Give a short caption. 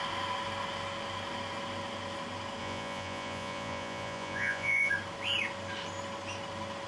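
Bachmann Class 37 model locomotive's DCC sound decoder playing its diesel engine running steadily, a low throb under a steady high whistle. Three short bursts of chirping come through over it.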